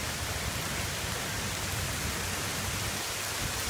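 Steady rushing of a storm-swollen creek running fast, an even hiss of water with a low, uneven rumble underneath.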